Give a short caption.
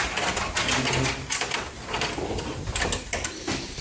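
Scattered light clicks and knocks of handling and movement.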